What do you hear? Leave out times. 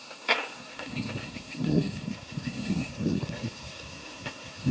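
Insects chirping steadily in the background.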